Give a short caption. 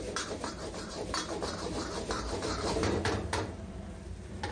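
Metal ladle scraping and clattering against a wok as egg noodles and vegetables are stir-fried and tossed.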